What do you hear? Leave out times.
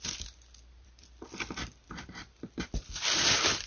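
Small woodcarving knife cutting into a woodblock: a run of short scratchy strokes of the blade on the wood.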